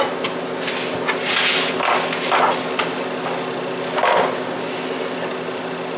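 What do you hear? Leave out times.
Kitchen handling sounds: a flexible plastic cutting mat and utensils knocking and scraping on the countertop as shredded cheese is gathered up. A few light clatters.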